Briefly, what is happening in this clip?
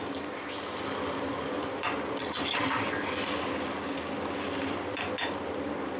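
Eggs frying in oil in a stainless steel wok with a steady sizzle, while a metal spatula scrapes and clinks against the pan as it breaks up and stirs the eggs.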